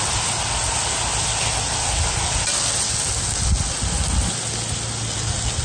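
Beef smash burger patties sizzling on a hot stainless steel griddle, a steady hiss, with a couple of soft low knocks around the middle as a spatula lifts and stacks one patty onto the other.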